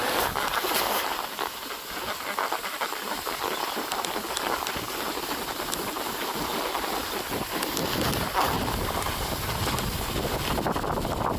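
Steady hiss and scrape of edges sliding down a groomed, tracked snow slope at speed, with wind rumbling on the microphone, much heavier from about eight seconds in.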